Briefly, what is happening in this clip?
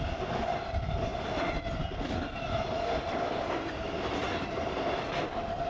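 CSX freight train's autorack cars rolling past close by at speed: a continuous rumble with wheels clicking over rail joints, and a steady whine held on one pitch throughout.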